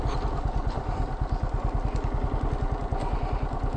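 Motorcycle engine running steadily as the bike rides along, heard from the rider's seat, with a fast, even exhaust beat.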